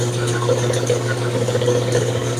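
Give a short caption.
A steady low mechanical hum.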